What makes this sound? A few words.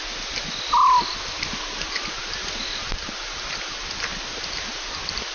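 animal call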